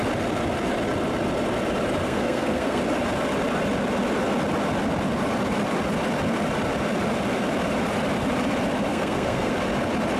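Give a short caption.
Steam-hauled train, the former Deutsche Reichsbahn class 50 locomotive 50 3673 with its coaches, running at speed, heard through an open carriage window: a loud, steady rumble of wheels on the rails.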